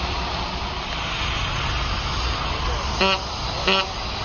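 Steady low rumble of a distant jet airliner's engines at taxi power, mixed with wind on the microphone. From about three seconds in, short horn beeps repeat roughly every two-thirds of a second.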